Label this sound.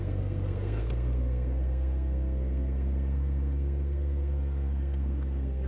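car engine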